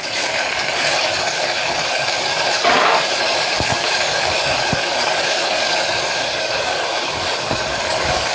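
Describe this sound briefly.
Chopped onions and spices frying in hot oil in a pot: a steady sizzle.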